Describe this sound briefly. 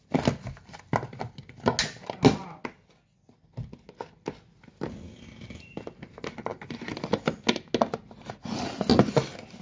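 A yellow Labrador retriever chewing on a plastic soda bottle: irregular crinkling and crackling of the plastic, with short pauses between bouts.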